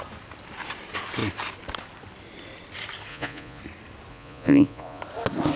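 A steady high-pitched chorus of night insects such as crickets, with faint handling rustles and clicks. About four and a half seconds in there is a short loud vocal sound, then a sharp click.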